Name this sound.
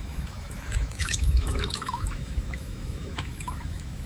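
water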